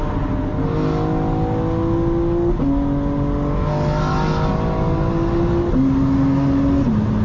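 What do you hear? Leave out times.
BMW M4 Competition's twin-turbo inline-six accelerating through the gears.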